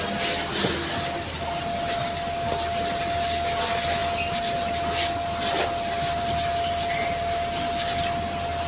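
A pen scratching on paper in short, irregular strokes as words are handwritten, faint, with a thin steady tone underneath.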